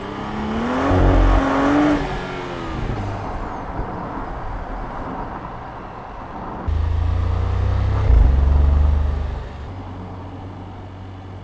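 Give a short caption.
Porsche Cayenne S's four-litre twin-turbo V8 revving.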